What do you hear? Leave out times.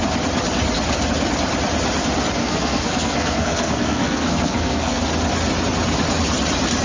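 Compact ride-on street sweeper running steadily as it drives over pavement, its two rotating side brushes scrubbing the road surface.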